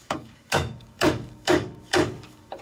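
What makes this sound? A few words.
hammer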